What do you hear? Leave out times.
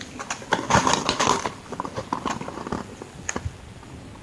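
Toy packaging crinkling and rustling in irregular bursts as it is handled, with a few sharp clicks.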